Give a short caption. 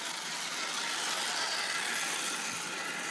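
Battery-powered toy train running around a plastic track loop.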